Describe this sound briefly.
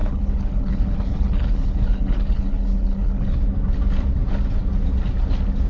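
Steady low drone of a car's engine and tyres heard from inside the cabin while driving, with a constant low hum under it.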